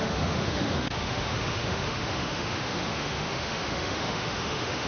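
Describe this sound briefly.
Steady rush of falling water.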